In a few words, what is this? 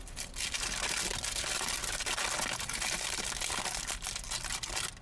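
aluminium foil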